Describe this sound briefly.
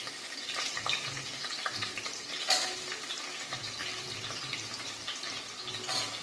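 Onions frying in hot oil and ghee in a pressure cooker: a steady sizzle, with a few sharp clicks of a spoon stirring against the pot.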